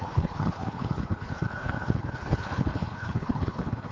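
A vehicle driving at speed, with road noise and wind buffeting the microphone in irregular low thumps. A faint high tone drifts slowly in pitch over it.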